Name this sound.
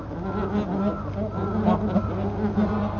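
goose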